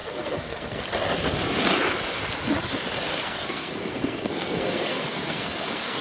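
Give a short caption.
Skis hissing and scraping over hard-packed groomed snow while the skier films on the move, mixed with wind buffeting the microphone.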